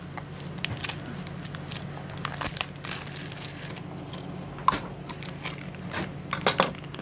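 Toy packaging being handled and torn open: crinkling and tearing with many sharp crackles, densest about two to three seconds in and sparser after. A steady low hum runs underneath.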